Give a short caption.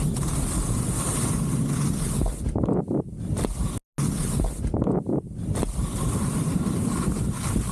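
Skis running fast over slushy spring snow, with wind buffeting the action camera's microphone: a loud, continuous rushing noise with a heavy low rumble.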